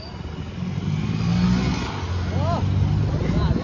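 Small motorcycle engine running under way, its pitch rising about a second in, with the hiss of tyres on a wet road.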